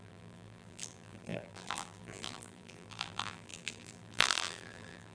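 Small plastic dice clicking and clacking as they are gathered up by hand, in scattered light clicks, with one sharper, louder knock about four seconds in. A steady low hum runs underneath.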